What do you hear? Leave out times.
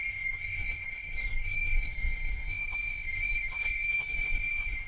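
Japanese furin wind chimes (Myōchin iron fire-chopstick chimes, Nanbu cast-iron bells, Nousaku bells and a sanukite stone chime) ringing together in the breeze. Strikes come at irregular moments and their clear, high tones overlap and sustain, with a faint low rumble underneath.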